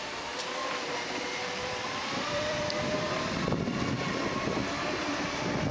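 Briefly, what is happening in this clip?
Segway personal transporters rolling along a concrete sidewalk.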